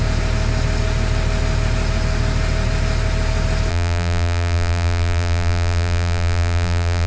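LMTV's diesel engine idling steadily, heard from inside the cab, while it builds air pressure to refill the wet tank.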